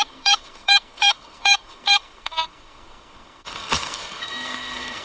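Handheld metal-detecting pinpointer beeping six times in quick, even succession, then once more faintly. After that comes a scraping, crumbly noise of a hand digger working soil.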